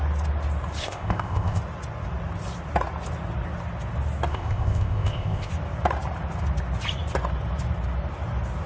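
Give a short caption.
A tennis ball being hit back and forth with rackets in a long baseline rally on a hard court.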